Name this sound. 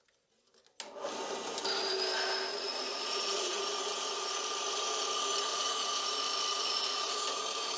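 bandsaw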